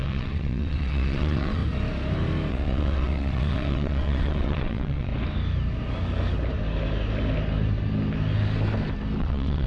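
Stock KTM 790 Adventure S parallel-twin engine pulling and revving as the bike is ridden over a sandy motocross track, the revs rising and falling, with wind rush.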